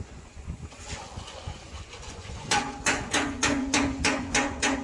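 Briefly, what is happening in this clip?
Hammering on a construction site.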